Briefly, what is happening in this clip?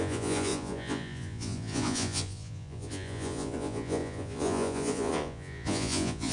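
Crisp baked wheat-flour biscuits being shuffled and pressed into a lined storage container by hand: irregular dry clicking and scraping of biscuit on biscuit.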